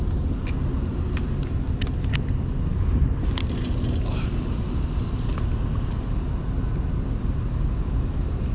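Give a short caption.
A steady low engine rumble, with a few faint clicks over it.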